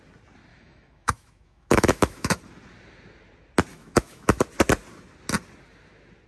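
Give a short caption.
Aerial fireworks bursting in the sky: dozens of sharp bangs, many in quick clusters of several reports.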